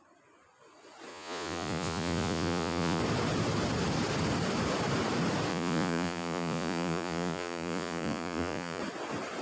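Loud, steady rush of sea wind and surf that comes in suddenly about a second in.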